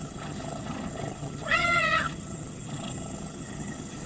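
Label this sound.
cat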